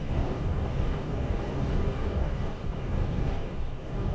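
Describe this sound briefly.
Steady cockpit noise of an Airbus A320 taxiing: a constant hum from the idling engines and the cockpit fans, over an uneven low rumble from the wheels rolling along the taxiway.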